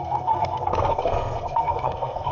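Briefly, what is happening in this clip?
Electric-powered Allis-Chalmers Model G tractor with a basket weeder working the rows: a steady mechanical hum with scattered clicks and rattles.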